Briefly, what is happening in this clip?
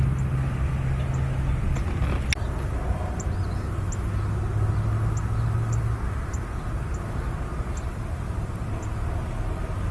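Highway traffic.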